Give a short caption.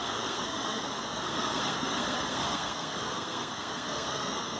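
Steady rushing of water from Gullfoss waterfall, the two-tiered falls on the Hvítá river.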